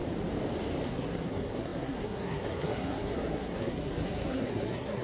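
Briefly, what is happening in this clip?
Atlantic surf breaking and washing up the beach.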